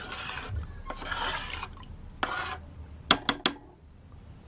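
A spoon stirring thick okpa batter of ground bambara nut, palm oil and water in a bowl, mixing in the salt, with a swishing scrape. A few sharp knocks come a little after three seconds in.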